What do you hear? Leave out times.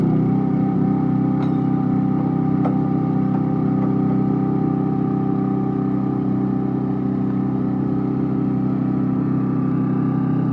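Truck-mounted hydraulic soil corer and its engine-driven hydraulic power pack working loudly under load as the core tube is driven into the soil.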